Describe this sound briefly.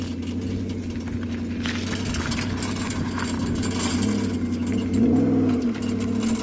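Pickup truck engine running as it tows a utility trailer.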